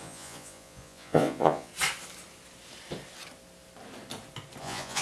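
A few light knocks and clinks of a small bowl and dishware being handled and set down on a kitchen countertop, the two loudest about a second and a half and two seconds in.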